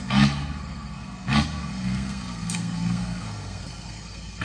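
Off-road Jeep's engine revving in short surges about half a second and one and a half seconds in, then running steadily at lower revs, and picking up again near the end.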